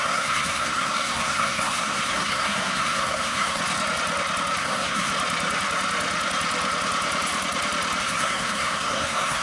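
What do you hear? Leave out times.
Single-cylinder diesel engine of a two-wheel hand tractor running steadily under load as its cage wheels churn through a flooded rice paddy.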